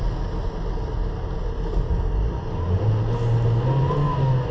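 Inside the cabin of a moving 1986 Toyota MR2, the mid-mounted four-cylinder engine and the road noise make a steady low rumble. About three seconds in, the engine note rises and strengthens as the car pulls.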